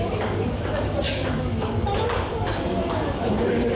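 Table tennis balls clicking off bats and tables, short sharp knocks at uneven intervals, about two or three a second, with people talking in the background.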